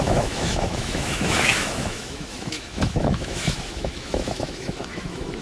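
Wind buffeting the microphone: a loud, uneven low rumble that swells and dips, with a few short knocks.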